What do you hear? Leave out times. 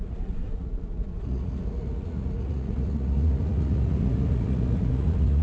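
Caterpillar C13 ACERT diesel engine of a NABI transit bus, heard from the rear seats, pulling under load.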